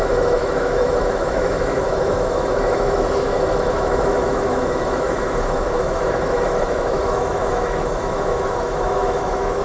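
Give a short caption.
Amtrak California Zephyr passenger train running at speed, heard from inside the car: a steady low rumble with a constant hum.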